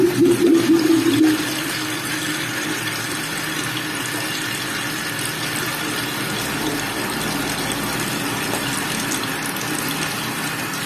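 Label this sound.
water-cooling pump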